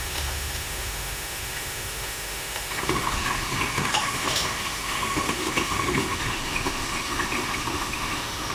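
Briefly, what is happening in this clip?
Food frying in a nonstick pan with a steady sizzle.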